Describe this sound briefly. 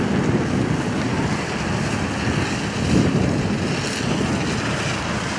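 Steady rushing of a fire hose stream of water hitting a smouldering garbage truck, with a low rumble underneath.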